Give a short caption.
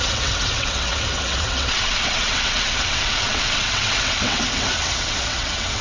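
Chicken karaage deep-frying in a pan of hot oil.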